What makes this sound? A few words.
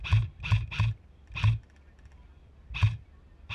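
airsoft gun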